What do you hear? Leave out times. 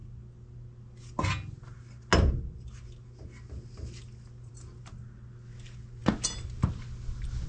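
Metallic clinks, clicks and knocks of hand work with a lever-action grease gun at a newly fitted upper ball joint.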